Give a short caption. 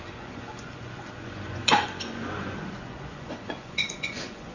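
Metal spoon and fork clinking against plates in scattered sharp clinks.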